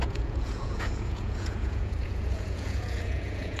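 Steady low rumble of wind on the microphone, with a few faint clicks, likely from hand tools on the moped's rear wheel.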